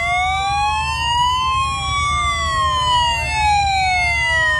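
Two motorcade sirens sounding together in a slow wail, each rising and falling over a few seconds and out of step with the other, over a steady low vehicle rumble.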